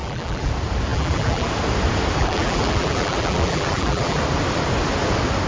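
Steady rush of sea surf breaking along the shore, an even wash of noise with no distinct single crashes.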